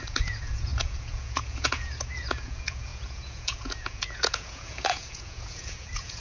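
Chewing and crunching on rabbit curry close to the microphone, heard as a run of sharp irregular clicks, the loudest about five seconds in. Small birds chirp briefly several times in the background over a low steady hum.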